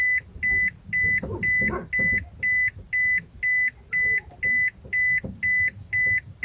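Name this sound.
car chime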